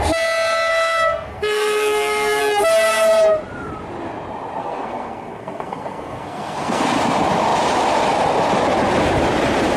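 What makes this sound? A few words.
diesel locomotive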